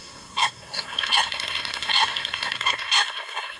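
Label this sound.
coot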